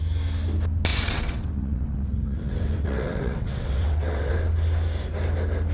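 A person breathing hard: one loud, sharp gasp about a second in, then quick, heavy breaths, about two a second. A steady low hum runs underneath.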